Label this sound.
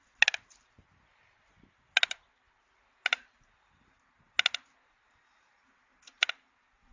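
white stork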